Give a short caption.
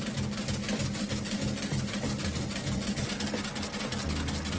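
Industrial outsole stitching machine running, a rapid, even mechanical clatter as it stitches a new leather sole onto a shoe.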